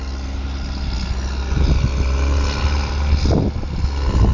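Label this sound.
tractor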